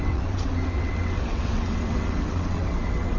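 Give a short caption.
Heavy earthmoving machinery, a bulldozer and dump trucks, running steadily with a low engine rumble while a reversing alarm beeps at an even pace. A few sharp clanks stand out over the engines.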